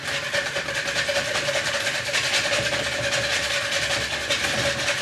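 Whisk beating olive oil into chimichurri dressing in a mixing bowl: a fast, even clatter of the wires against the bowl, with a steady hum underneath.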